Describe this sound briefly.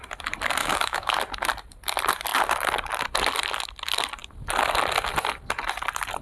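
Plastic ice-cream bar wrapper crinkling and tearing as it is opened and peeled off a kulfi stick by hand: a dense run of crackles with a few short pauses.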